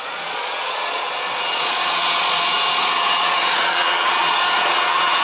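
Electric heat gun blowing hot air over wet epoxy resin, a steady rush of air with a whine in it that comes up to full strength over the first couple of seconds. The heat is warming the resin to bring up and pop the air bubbles in it.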